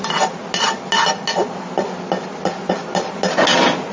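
A cooking utensil tapping and scraping against a pan as thickened sauce is poured and scraped out onto a plate: a string of sharp taps, about two or three a second, then a longer, louder scrape near the end.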